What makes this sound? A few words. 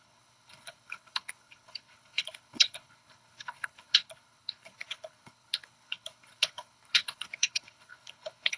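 computer keyboard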